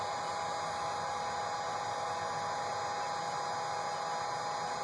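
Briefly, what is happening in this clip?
Electric heat gun running steadily, its fan blowing air with a steady whine over the rush, as it shrinks heat-shrink tubing over a soldered wire splice.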